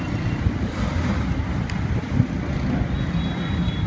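Street traffic of passing motorbikes on a wet road: a steady low engine rumble with hiss. A sharp click comes about one and a half seconds in, a short knock just after, and a faint high tone near the end.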